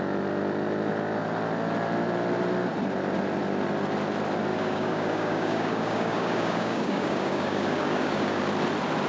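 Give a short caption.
Motorcycle engine running through a newly fitted, mild-toned exhaust as the bike rides along.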